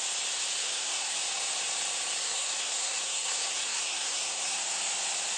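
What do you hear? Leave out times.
Diesel portable horizontal band sawmill cutting through a log: a steady hiss from the band blade in the wood over the even hum of the diesel engine.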